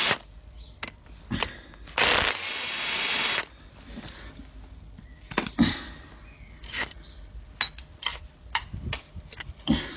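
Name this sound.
power tool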